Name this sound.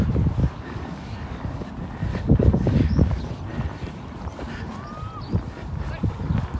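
wind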